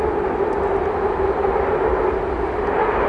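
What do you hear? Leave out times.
Eurofighter Typhoon's twin EJ200 turbofan engines in afterburner on a performance take-off.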